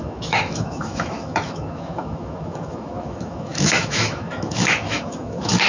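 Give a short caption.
Kitchen knife cutting through raw pumpkin and knocking down onto a wooden cutting board: irregular sharp knocks, some in quick pairs, with short gaps between.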